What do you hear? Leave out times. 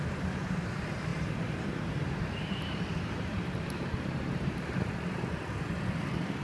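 Steady city street traffic noise: cars and motorbikes running on the road, with no single vehicle standing out.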